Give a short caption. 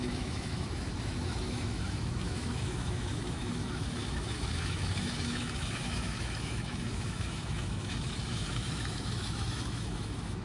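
A motorboat engine running with a steady low rumble, mixed with water and wind noise on the microphone.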